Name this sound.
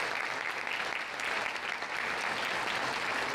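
applause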